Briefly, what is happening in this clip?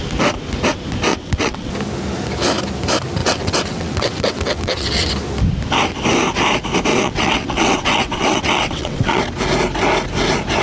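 Steel Pilot italic fountain-pen nib writing on notebook paper, picked up very close by a lapel mic lying on the page.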